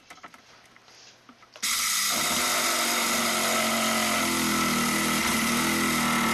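Milwaukee 12-volt compact reciprocating saw, fitted with a wood-cutting blade, switches on suddenly about two seconds in and then runs steadily at a constant speed.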